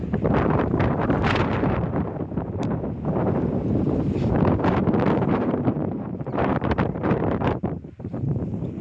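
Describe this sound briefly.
Wind buffeting the microphone: a loud, gusting rumble that rises and falls unevenly.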